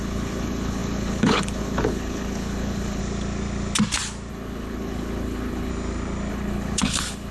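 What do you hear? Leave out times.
Nail gun firing nails into the corners of a 2x4 drawer box.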